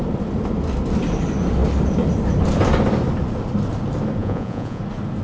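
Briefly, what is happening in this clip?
Tram running along its track, heard from on board.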